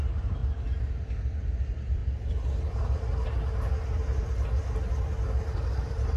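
Diesel locomotive idling at a standstill, a steady low rumble; a steady whine joins in about two seconds in.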